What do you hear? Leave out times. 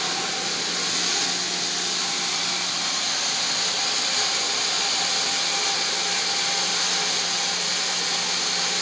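Vertical centrifugal water pumps and their electric motors running together.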